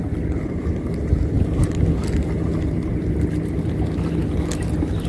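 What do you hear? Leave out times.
Small waves lapping and sloshing at the water's edge, over a steady low hum, with a few faint clicks scattered through.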